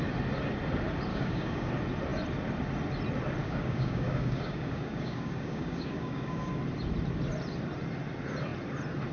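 A loaded BOXN freight train rolling away on the rails, its wagons and brake van making a steady rumble with a low hum that fades slightly as it recedes.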